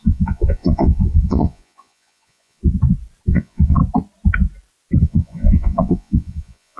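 Computer keyboard being typed on, picked up by the microphone: three quick runs of clicks and thuds with short pauses between them.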